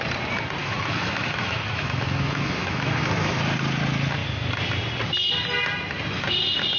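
Busy street traffic heard from a moving rickshaw: a passing vehicle's engine hum swells and fades through the middle, then a vehicle horn honks twice near the end.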